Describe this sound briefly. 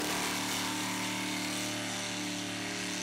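Lifted mud-bog trucks' engines running through a mud pit.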